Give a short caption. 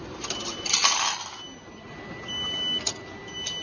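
Japanese station ticket vending machine paying out a ticket and change.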